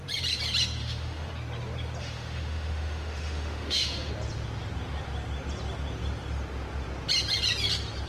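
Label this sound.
parakeet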